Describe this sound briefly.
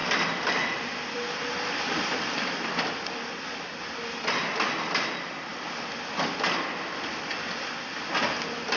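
Excavator-mounted hydraulic breaker hammering concrete in long runs of rapid, regular blows, stopping briefly a few times.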